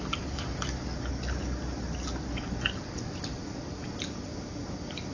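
A person chewing food close to the microphone: faint, irregular mouth clicks.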